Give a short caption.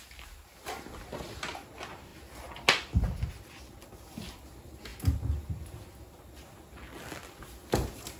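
Footsteps on a wooden floor and handling at a microphone lectern: scattered sharp clicks and taps, with a few low thumps.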